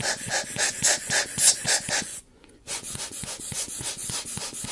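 Rubber hand air blower squeezed over and over, puffing quick bursts of air into the opened lens to blow the dust off its glass, several puffs a second. The puffing stops briefly about two and a half seconds in, then resumes more softly.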